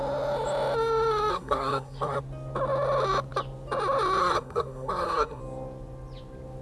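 Easter Egger hen on her nest before laying, giving a run of drawn-out clucking calls broken by short pauses. The calls stop about five and a half seconds in, leaving a steady low hum.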